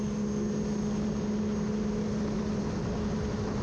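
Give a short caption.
2018 Sea-Doo RXP-X 300 personal watercraft's supercharged three-cylinder engine under way.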